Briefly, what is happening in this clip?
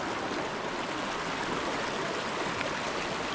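Mountain creek rushing: a steady wash of running water.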